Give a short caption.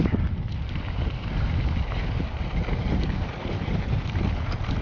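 Wind buffeting the microphone: a loud, steady low rumble.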